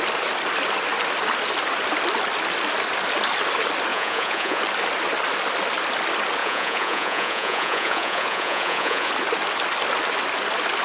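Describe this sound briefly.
River water running steadily over stones in a shallow, rippling stretch: a constant rushing hiss.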